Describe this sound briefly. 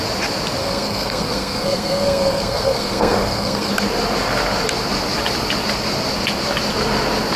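A steady high-pitched insect drone, with scattered faint clicks over it.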